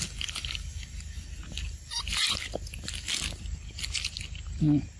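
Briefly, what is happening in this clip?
Scattered rustling and crackling.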